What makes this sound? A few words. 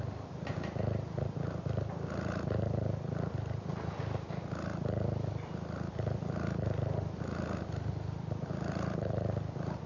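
cat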